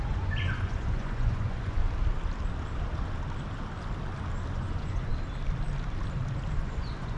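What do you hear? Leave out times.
Shallow mountain river running over a stony bed: a steady rush of water. A few short bird calls sound over it.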